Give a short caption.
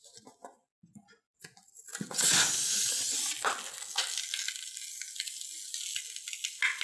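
White foam squeezed out through the neck of a latex balloon.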